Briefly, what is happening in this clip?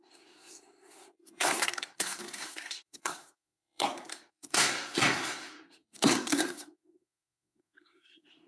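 A run of about seven sharp cracks, each fading out quickly.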